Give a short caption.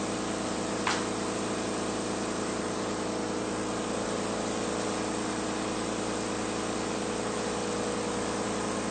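Titan AirCoat air-assisted airless paint sprayer running with a steady hum.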